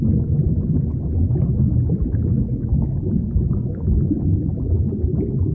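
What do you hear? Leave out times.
Muffled, low, churning rumble of water moving around a submerged camera, heard through its waterproof housing.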